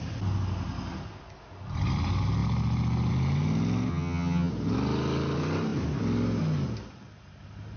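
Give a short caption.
Rock buggy's engine revving under load as it climbs a rock ledge, the pitch rising and falling in two long bursts with a short drop-off between them.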